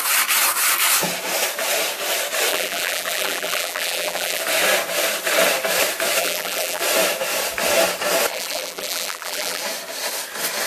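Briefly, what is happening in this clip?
Hand brush scrubbing the charred surface of a burned wooden board, clearing off loose char after the shou-sugi-ban burning.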